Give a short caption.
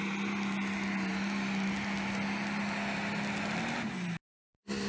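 Limited pro stock pulling tractors' diesel engines running flat out under load as they pull the sled, a steady engine note with a high whine over it. Three pulls follow one another, each ending with the engine note falling away as the throttle comes off, with brief breaks of silence between them.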